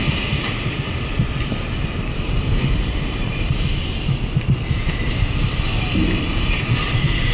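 Fire burning inside a steel flashover training container: a steady low rumble with a few short crackles or knocks, as flames roll across the ceiling.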